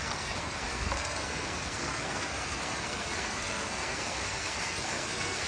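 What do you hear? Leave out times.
Steady hiss of rain falling under a thunderstorm sky.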